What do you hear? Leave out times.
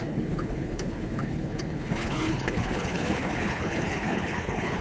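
Roadside traffic noise: passing vehicles with occasional horn toots, mixed with indistinct voices.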